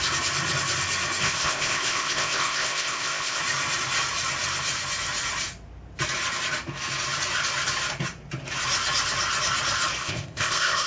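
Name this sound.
sanding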